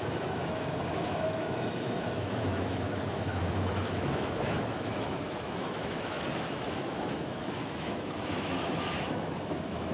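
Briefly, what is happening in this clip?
Enclosed autorack freight cars rolling past close by: the steady rumble of steel wheels on the rails, with a running clatter of wheels over the track.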